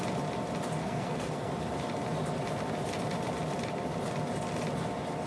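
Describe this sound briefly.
Class 67 diesel locomotive running at speed, heard from inside its cab: a steady drone with a constant whine over the noise of wheels on the rails.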